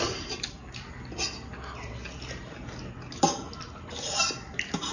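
Soft chewing and mouth sounds of someone eating momo dumplings, with a few short clicks and knocks about three and a half seconds in and again near the end.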